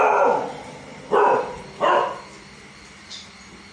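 A dog barking three times: a longer first bark, then two shorter ones about a second and a half and two seconds in.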